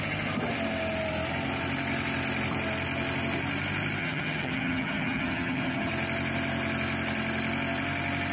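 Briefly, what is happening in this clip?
Caterpillar 307C excavator's diesel engine running steadily while the machine digs, with two short knocks early on. It runs normally under load, with fuel reaching all cylinders again after a fuel fault that had made it bog down and stall under load.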